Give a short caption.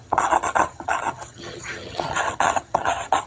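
Pen writing on a sheet of paper.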